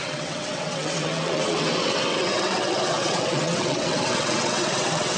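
A motor vehicle engine passing, growing louder about a second in and easing off near the end.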